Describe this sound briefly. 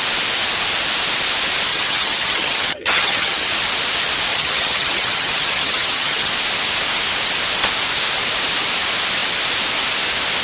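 Loud, steady static hiss, like white noise.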